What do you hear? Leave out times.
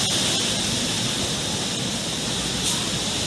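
Typhoon wind and rain: a steady rushing hiss through the trees, with no break in it.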